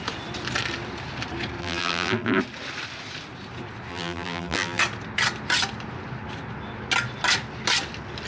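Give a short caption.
Hand bricklaying: a steel trowel scraping mortar and tapping bricks into place, an irregular run of scrapes and sharp knocks.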